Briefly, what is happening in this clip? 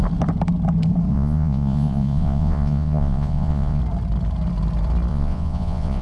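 Steady rush of wind on a bicycle-mounted action camera's microphone, with road-bike tyres humming on asphalt at speed.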